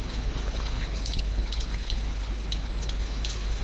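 A few faint, scattered computer mouse clicks over a steady low electrical hum as the 3D view is turned on screen.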